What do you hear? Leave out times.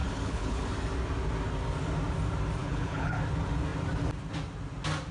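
Steady low rumble of a moving passenger train, heard from inside its toilet compartment.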